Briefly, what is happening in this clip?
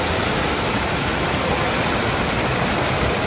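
Fountain jets splashing into a stone basin, a steady rush of falling water with faint crowd murmur beneath.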